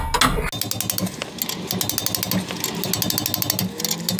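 Two hammer blows on a spanner right at the start break the rusted nut free on a Suzuki Jimny trailing-arm bolt. A ratchet spanner then clicks rapidly, about ten clicks a second, in several bursts with short pauses as the loosened nut is wound off.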